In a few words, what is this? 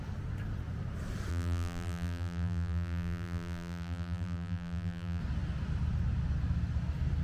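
traffic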